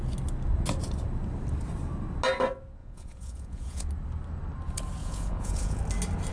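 Steel rectangular tubing handled on a steel work table: one loud metal clank with a short ring about two and a half seconds in, and lighter metallic clicks and taps around it, over a low steady rumble.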